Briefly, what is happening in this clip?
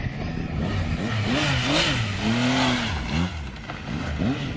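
Triumph Tiger three-cylinder motorcycle engine revving up and dropping back again and again as the bike accelerates and slows on loose gravel.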